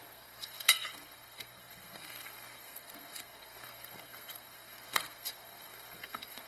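Corn husk crackling and rustling as a steamed tamal is peeled open on a ceramic plate, with a sharp click about a second in and another a little after five seconds.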